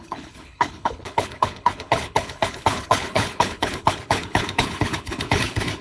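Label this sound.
cleaver chopping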